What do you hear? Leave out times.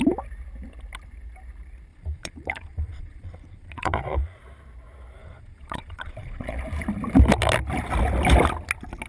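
Muffled sound of water heard through an underwater camera housing: gurgling and sloshing over a steady low rumble, broken by many sharp knocks and splashes.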